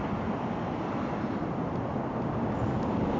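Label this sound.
traffic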